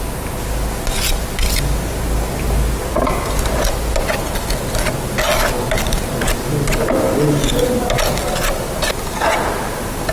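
Steel spatula blades scraping against each other and across a glass plate while working soil paste. The sound is a string of irregular light metallic clinks and short scrapes.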